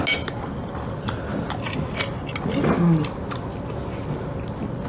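Close-up chewing and biting while eating barbecued chicken wings, with wet mouth clicks and smacks; the loudest is a sharp click about a quarter second in, and a short murmur is heard near three seconds in.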